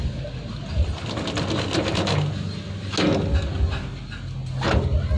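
Motorcycle drive chain clinking against the rear sprocket as it is fitted and worked around by hand: a few scattered metal clacks, the sharpest a little past halfway through and again near the end.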